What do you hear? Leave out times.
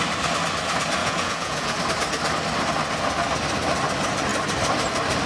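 Minneapolis steam traction engine working under load as it pulls a plow.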